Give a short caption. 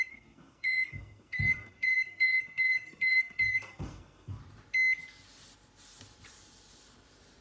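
Cookworks 800W microwave's keypad beeping, one short high beep for each button press while its clock is set.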